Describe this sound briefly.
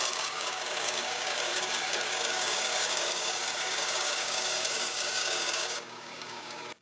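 Small band saw set upright and running, its blade cutting through a flat metal bar fed by hand: a steady motor hum with the hiss of the blade in the metal.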